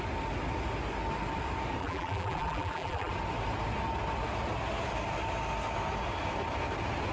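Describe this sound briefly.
Tokyo Metro 15000 series subway train running at speed, heard from inside the passenger car: a continuous heavy rumble of wheels on rails with a steady whine.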